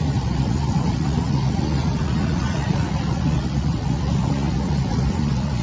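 A steady, low mechanical hum, like an engine running, unchanging throughout.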